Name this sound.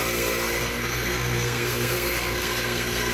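power tool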